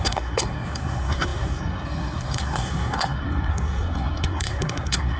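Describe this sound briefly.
Scattered small clicks and taps of metal parts on an FCR carburetor being handled and fitted by hand, over a steady low background rumble.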